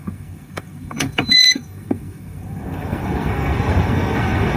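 A Rowenta dehumidifier being switched on: a couple of clicks and a short beep about one and a half seconds in, then its fan starts up. The air noise rises over about a second and then runs steadily.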